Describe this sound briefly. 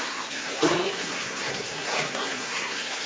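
Bathtub tap running into a tub of water, with splashing as a toddler's hair is washed; several short louder splashes stand out.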